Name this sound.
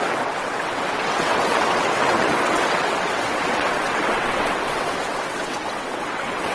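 ocean waves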